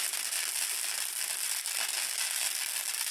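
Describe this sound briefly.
Electric arc welder crackling and sizzling steadily while a bead is run along a crack in a rusty steel siren horn.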